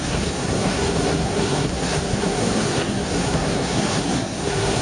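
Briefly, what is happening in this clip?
Running noise of a narrow-gauge train, heard from aboard a moving carriage: a steady rumble and rush of wheels on the rails and passing air.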